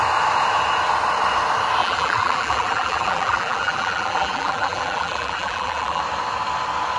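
Märklin H0 model train rolling past on metal track: a steady running noise of wheels and motors that slowly fades as the train moves away.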